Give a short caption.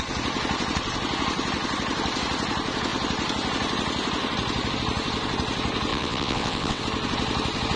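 Stationary single-cylinder diesel engine running steadily, belt-driving a large 85 cm circular saw blade.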